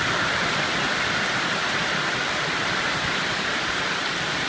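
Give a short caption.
Rain falling steadily: an even hiss that holds at the same level throughout.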